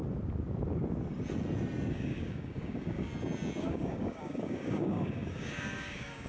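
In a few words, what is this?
RC airplane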